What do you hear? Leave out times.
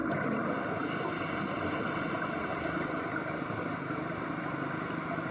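Scuba diver breathing through a regulator, heard underwater.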